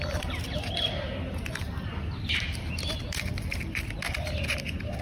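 Plastic toy excavator parts handled and snapped together, with a few sharp clicks in the second half as the yellow body is pressed onto the tracked chassis. Birds chirp faintly in the background.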